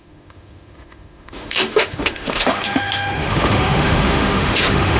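A few sharp clicks, then a steady rushing hum with faint high whining tones builds up and holds, as the airliner's electrical power comes on.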